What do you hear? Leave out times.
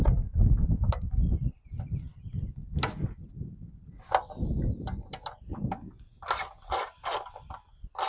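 Socket ratchet working the bolts of a motorcycle fuel pump retaining plate, with hand and tool noise on the steel tank.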